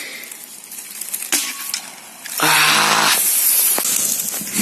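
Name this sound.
air rifle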